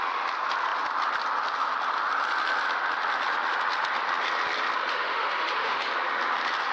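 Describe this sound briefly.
Ryobi 40V cordless brushless electric lawn mower running steadily as it is pushed along, its 20-inch blade cutting damp grass and fallen leaves and blowing them into the rear collection bag. The level dips and rises a little as it goes.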